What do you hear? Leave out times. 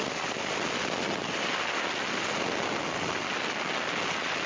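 Steady rushing wind noise on the microphone, an even hiss with no clear pitch.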